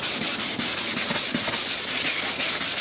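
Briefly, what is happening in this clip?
Wet 600-grit sandpaper rubbed back and forth by hand over a plastic headlight lens.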